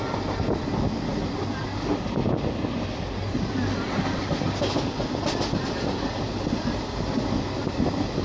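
Running noise of a passenger train heard from inside a carriage at the window: a steady rumble of wheels on rails with a few sharp clacks from rail joints, the loudest about two seconds in.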